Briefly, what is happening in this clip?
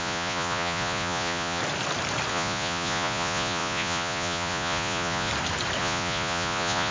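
Soft, quiet rain falling steadily: a dense, even patter of fine drops over a constant hiss.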